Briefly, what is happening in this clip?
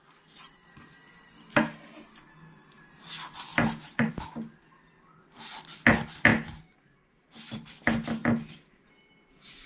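Cleaver blade scoring slits into a whole pompano on a wooden cutting board.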